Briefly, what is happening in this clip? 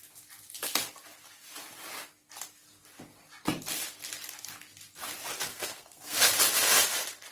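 Plastic film and foam packaging crinkling, rustling and tearing in irregular bursts as it is pulled off and handled.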